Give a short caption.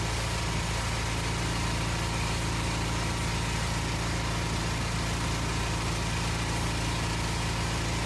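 Engine running steadily at a constant speed, with the hiss of a high-pressure water jet blasting roof tiles.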